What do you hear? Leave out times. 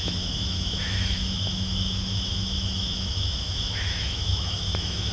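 Steady chorus of crickets and other insects in two unbroken shrill bands, over a low rumble.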